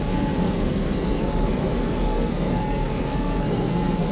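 Car wash air dryer blowing over the car, heard from inside the cabin: a steady rush of air with a thin steady whine through it.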